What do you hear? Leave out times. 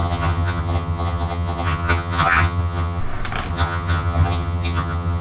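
Computer keyboard keys clicking in irregular runs, as in typing or pressing shortcuts.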